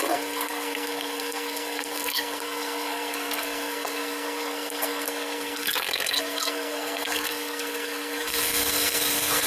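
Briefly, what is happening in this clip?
Tie-dye squirting from plastic squeeze bottles onto damp folded cotton towels, in short hissing spurts, with scattered clicks and taps of bottles against the plastic tubs. A steady hum runs underneath.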